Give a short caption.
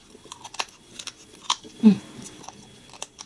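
Close-up mouth sounds of a person chewing fried noodles: a steady run of small wet clicks and smacks.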